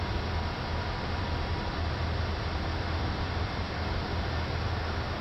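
Steady rushing noise on an Airbus A380 flight deck in the climb, the airflow and air-conditioning noise of the cockpit, with a low hum beneath.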